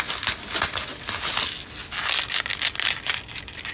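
White paper gift wrapping crinkling and rustling in the hands as a pair of earrings on a card is unwrapped: a string of short, irregular crackles.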